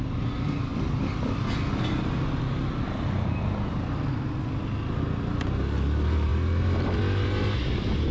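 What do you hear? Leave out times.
Motorcycle engine running with a steady low hum.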